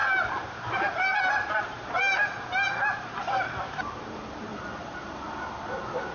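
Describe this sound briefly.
Geese honking.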